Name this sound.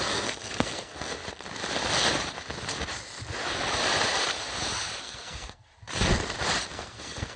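wind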